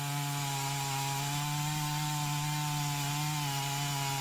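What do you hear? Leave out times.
Two-stroke chainsaw with a long bar running at full throttle while cutting through the trunk of a large tree, its engine note holding steady under load.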